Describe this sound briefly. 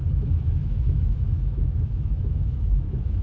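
Low, steady rumble of a car driving slowly on wet pavement, heard from inside the cabin: road and engine noise.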